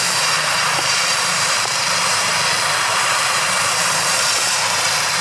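Eurocopter EC135 air-ambulance helicopter running on the ground before take-off, its turbine engines and main rotor giving a steady whine and rushing hiss.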